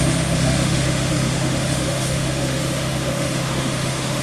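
A steady engine hum, slowly fading away.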